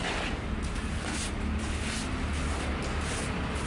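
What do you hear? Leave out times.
Steel mason's trowel scraping and tapping as cement plaster is worked onto a concrete plinth: irregular short scrapes and knocks, with a faint low hum underneath.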